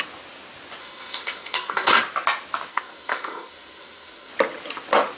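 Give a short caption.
Irregular plastic clicks and knocks as AA batteries are pushed into the spring contacts of a Pororo toy vacuum cleaner's battery compartment and the cover is fitted back, with handling of the hard plastic body.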